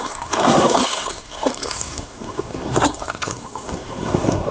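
Water splashing and knocks against a small boat in irregular bursts as a hooked pike is brought in at the boat side.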